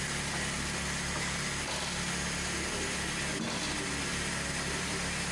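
Steady low mechanical hum, with two short sharp clicks about one and a half and three and a half seconds in, like plastic air filter housing parts being handled.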